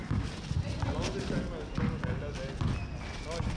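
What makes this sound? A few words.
basketball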